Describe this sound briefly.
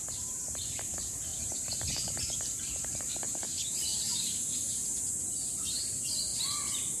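Birds in an aviary chirping in many short scattered notes.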